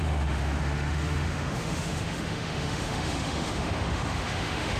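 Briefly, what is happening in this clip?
Downtown street traffic.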